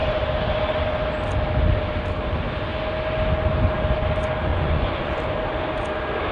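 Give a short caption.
Antonov An-225's six Progress D-18T turbofan engines at take-off power as the plane begins its take-off run.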